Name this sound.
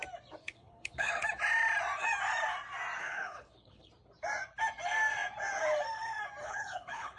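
rooster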